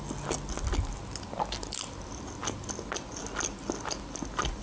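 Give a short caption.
Close-up eating of a soft filled flatbread roll: bites and chewing with many short wet clicks, a few louder clicks standing out now and then.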